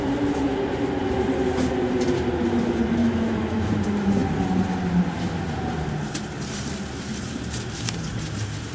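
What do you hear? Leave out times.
Electric commuter train braking into a station: the motor whine slides steadily down in pitch as it slows, with a few light clicks from the wheels over the track.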